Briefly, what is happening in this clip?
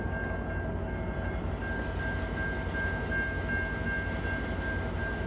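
NCDOT F59PHI diesel-electric locomotive passing close by at the head of a passenger train, its engine and the rolling train making a steady heavy rumble.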